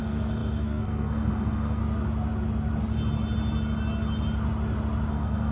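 Steady low hum with no speech.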